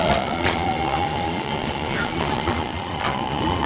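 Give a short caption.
A city tram running along its rails: wheels squealing in high steady tones over a rumbling ride.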